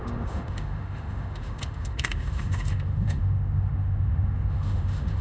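Steady low wind rumble on the microphone, with scattered light plastic crinkles and clicks as a seedling's root ball is set into a thin black plastic nursery pot and potting soil is handled; the sharpest crinkles come about two seconds in.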